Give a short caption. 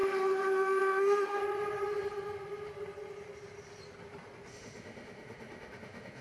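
Harz narrow-gauge steam locomotive sounding its whistle.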